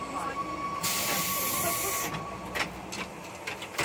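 A burst of compressed air hissing for about a second from a JR West 117 series train's pneumatic system while the train stands still, followed by a sharp click.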